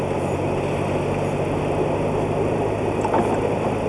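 A car's engine and road noise heard from inside the cabin: a steady low drone with a faint tick about three seconds in.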